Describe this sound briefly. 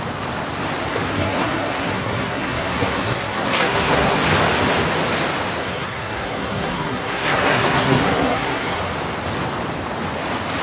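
Ocean surf.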